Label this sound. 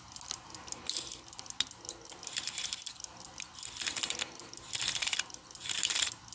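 watch movement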